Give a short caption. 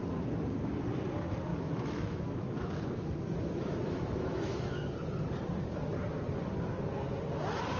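A large group of motorcycles riding past, their engines running together in a continuous mass of engine noise.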